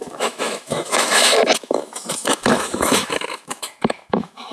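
Rustling and shuffling handling noise from people moving about close to the microphone, with a few sharp clicks and knocks; it dies down near the end.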